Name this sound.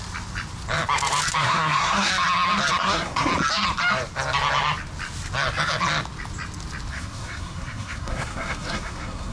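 geese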